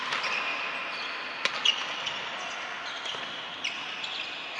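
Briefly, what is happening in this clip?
Badminton rackets striking shuttlecocks in sharp, irregular pops, with court shoes squeaking on the floor between the hits.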